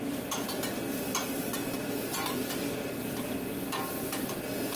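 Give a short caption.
Food frying in a food-truck kitchen: steady sizzling with irregular sharp clacks of a metal utensil stirring and striking the pan or griddle, over a steady low hum.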